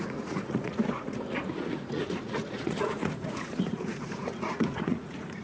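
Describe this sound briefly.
A Greater Swiss Mountain Dog and a smaller dog play-fighting: scuffling and paws thudding on bare dirt.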